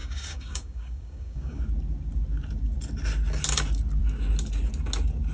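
Small steel jewellery pliers picked up and handled on a tabletop, giving a few scattered light metallic clicks and clinks over a low steady hum.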